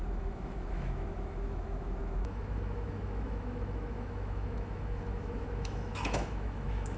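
Steady low machine hum with a faint steady tone that shifts in pitch about two seconds in. A short, sharp scratchy noise comes about six seconds in.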